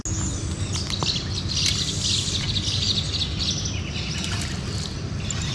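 Small birds chirping over a steady low rumble.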